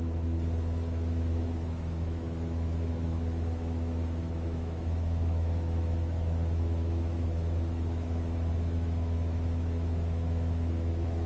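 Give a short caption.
Quadcopter drone's propellers humming steadily, several fixed tones over a strong low drone.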